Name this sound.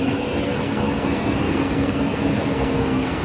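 jet ski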